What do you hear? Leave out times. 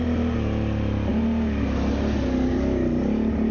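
Can-Am Outlander ATV engine running steadily as the quad cruises along a grassy trail.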